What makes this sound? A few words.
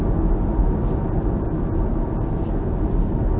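car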